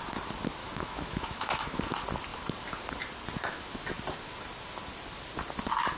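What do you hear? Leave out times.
Cat eating dry kibble from a plastic bowl: irregular small crunches and clicks as it chews and picks up pieces.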